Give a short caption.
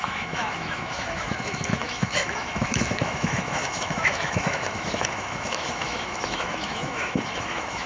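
Hoofbeats of a cantering Thoroughbred/Welsh cob cross mare on grass turf, coming as irregular dull thuds.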